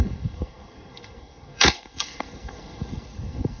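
A single shot from a suppressed submachine gun, a sharp report a little under two seconds in, followed a moment later by a fainter sharp crack.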